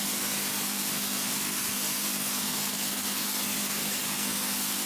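Steady hiss of a cockpit intercom or radio audio feed, with a low steady hum underneath from the Robin DR400's engine idling.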